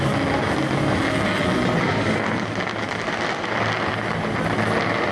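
Fireworks display going off continuously: many small crackles and pops running together over a steady rumble.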